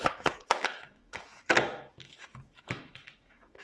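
A tarot deck being shuffled by hand: a quick run of crisp card flicks and taps in the first second, then sparser, quieter clicks and rustles of the cards.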